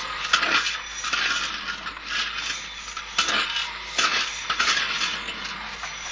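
Toy train on the floor track, with irregular clicking and scraping rattles as it is handled and runs along the rails.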